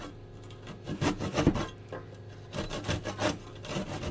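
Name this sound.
handsaw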